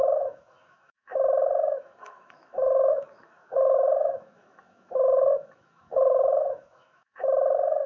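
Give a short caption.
Spotted dove (tekukur) cooing, played as a hunting lure call.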